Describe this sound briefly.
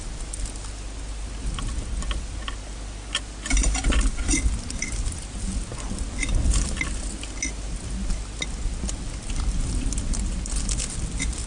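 Small birds, a Eurasian tree sparrow and a Daurian redstart, pecking at seed in a feeding tray and hopping on a wooden feeder: scattered light taps and clicks.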